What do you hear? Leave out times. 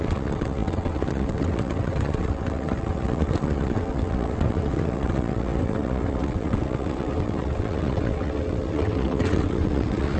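Ultralight trike's engine and propeller running steadily in flight, with wind rushing over the microphone.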